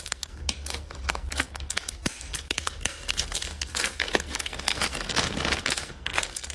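A clear plastic bag of miniature bottle charms crinkling while the charms inside click and rattle against each other, a dense run of sharp crackles. In the second half a paper bag rustles as the bag is packed into it.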